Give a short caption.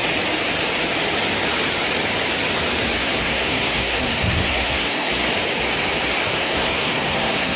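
A small waterfall cascading over rocks, heard close up: a steady, unbroken rush of water.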